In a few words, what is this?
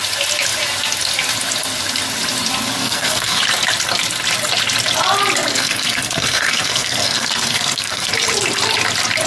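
frying oil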